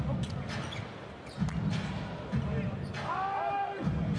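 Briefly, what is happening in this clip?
A basketball being dribbled on a hardwood arena court: scattered sharp bounces over steady crowd noise.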